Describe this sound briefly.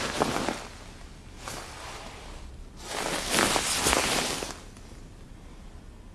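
Bedding rustling as two people shift in bed, in three bursts.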